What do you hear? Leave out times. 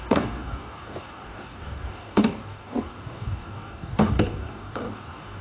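Plastic water bottle being flipped and landing on a concrete path.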